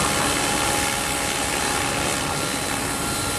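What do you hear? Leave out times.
Electric radio-controlled model helicopter in flight: a steady whine from its electric motor over the whir of the spinning rotor blades.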